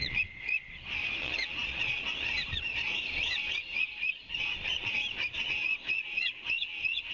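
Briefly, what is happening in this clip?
Ospreys calling at the nest: a fast, continuous series of high whistled chirps.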